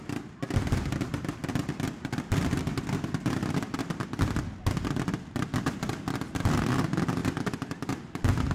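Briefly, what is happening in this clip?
A long, dense barrage of firecrackers going off in rapid succession.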